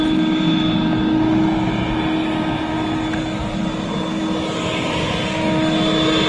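Handheld leaf blower running steadily, a constant whine over a rush of air that gets louder near the end, blowing loose sand and debris off an exposed-aggregate driveway before it is sealed.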